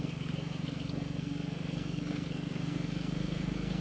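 Yamaha motorcycle's engine running steadily at low speed as the bike wades through deep floodwater. It gets a little louder and deeper about three seconds in.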